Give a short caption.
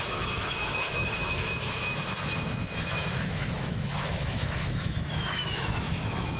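McDonnell Douglas CF-18 Hornet's twin jet engines running at high power with a steady high whine over a deep rumble, as the fighter moves along the runway.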